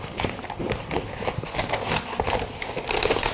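Backing paper being peeled slowly off self-adhesive lampshade PVC, a faint irregular crackling and crinkling of the paper as the adhesive lets go.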